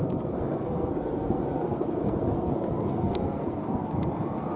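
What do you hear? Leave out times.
Strong sea wind buffeting the microphone: a steady low rumble, with a faint steady high tone running through it.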